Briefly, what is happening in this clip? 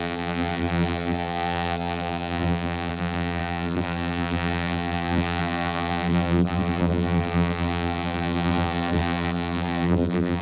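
Boeing 777-300 jet engines running at low power as the airliner rolls slowly along the runway after landing: a steady rumble with a faint steady whine on top. Wind buffets the microphone.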